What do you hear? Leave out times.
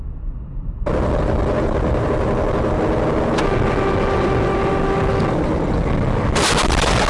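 Road and engine noise heard inside a moving car's cabin, a steady low rumble.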